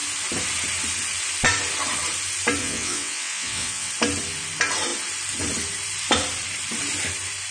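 Capsicum, onion and tomato frying in oil in a metal kadhai with a steady sizzle, stirred with a metal ladle that knocks against the pan about six times.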